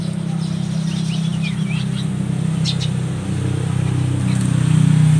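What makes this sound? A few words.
motor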